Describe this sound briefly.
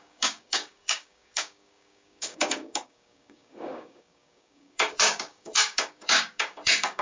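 Small metal magnetic balls clicking and snapping together in rapid runs of sharp clacks, with short pauses between runs.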